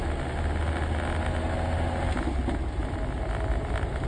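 Steady low rumble of a car on the road: engine and road noise.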